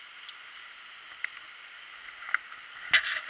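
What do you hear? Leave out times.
Muffled rustling and bumps of a rider's gloved hands handling the bike and gear, heard through a helmet camera over a faint steady hiss.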